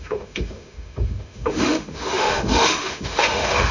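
Stanley No. 55 combination plane: a few light clicks and knocks as the metal plane is handled and set on the board, then, about two seconds in, a long steady stroke of the cutter taking a shaving along a wooden board.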